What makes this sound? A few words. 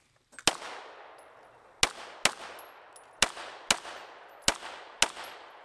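pistol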